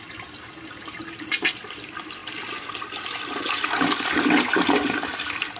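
A 1960s Kohler Wellworth toilet flushing: water swirls through the bowl and builds to its loudest as the bowl drains about three and a half to four and a half seconds in, then falls away near the end.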